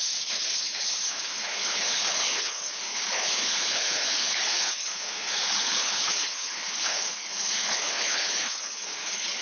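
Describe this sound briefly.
Automatic cup filling and sealing machine running.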